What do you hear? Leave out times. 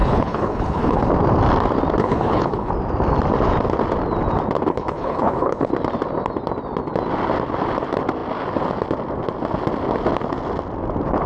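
New Year fireworks salvos going off all over the city: a continuous crackle of many overlapping bangs, some louder, some fainter.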